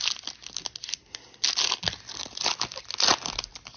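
A foil Pokémon booster pack wrapper being torn open and crinkled in hand, in several rough, irregular tearing bursts, the loudest about two seconds in and just after three seconds.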